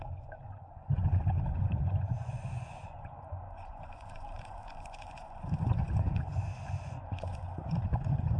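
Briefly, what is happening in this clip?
Scuba diver breathing through a regulator underwater.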